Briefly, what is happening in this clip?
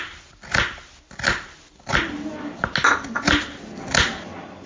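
Kitchen knife chopping fresh coriander on a wooden cutting board.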